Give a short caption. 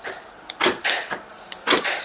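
Retrofitted aftermarket central-locking solenoids and door latches of a Peugeot 106 clicking and clunking as the doors lock and unlock from the key fob, and the door handles being pulled against the locked latches.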